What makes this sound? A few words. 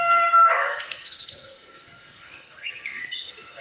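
rooster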